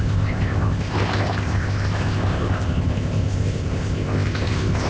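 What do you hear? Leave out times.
Steady low rumble of wind buffeting the microphone over small sea waves washing in the shallows.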